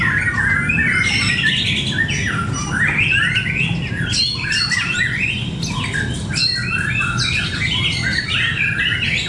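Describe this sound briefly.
Many caged white-rumped shamas singing and calling at once: a dense, unbroken tangle of whistled and chattering phrases over a low steady hum.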